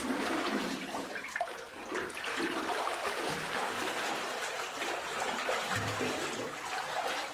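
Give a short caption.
Pool water churning and splashing around a swimmer: a steady rush of water with uneven surges.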